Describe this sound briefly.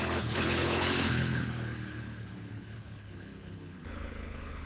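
Honda Africa Twin CRF1000L parallel-twin engine riding along in several cut-together clips.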